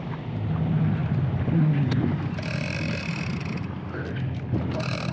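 Outboard motor running steadily under wind and water noise. Two stretches of a high buzzing whine come in about two and a half seconds in and again near the end.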